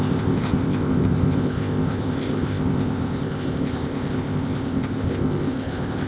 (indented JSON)
{
  "title": "Remix Cement, Thames and Medway Canal, Gravesend, UK - Cement Works at Night",
  "date": "2021-06-05 22:30:00",
  "description": "Remix Cement works ticking over, accompanied by some frogs and other wildlife, and a couple of trains.",
  "latitude": "51.44",
  "longitude": "0.40",
  "altitude": "3",
  "timezone": "Europe/London"
}